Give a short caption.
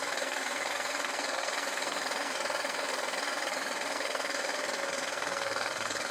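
Small air compressor running steadily, with the hiss of a gravity-feed spray gun spraying paint.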